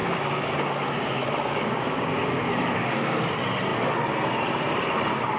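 Engines of several demolition derby cars running and revving together in a steady, dense din while the cars push against each other.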